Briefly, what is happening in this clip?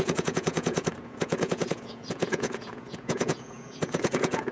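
Rapid light hammer taps on a metal punch set against the housing of a garden-tractor ignition switch held in a bench vise.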